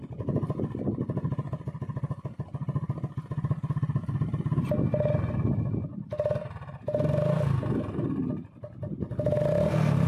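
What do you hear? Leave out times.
A Hero Splendor 100 cc motorcycle's single-cylinder engine runs with an empty aluminium drink can wired over the silencer outlet, a home-made exhaust modification meant to mimic a KTM Duke. It idles with a rapid, even exhaust putter.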